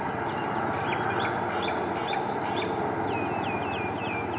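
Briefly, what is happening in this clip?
Steady rumble of a passenger train hauled by an EMD WDP4 diesel-electric locomotive as it draws away.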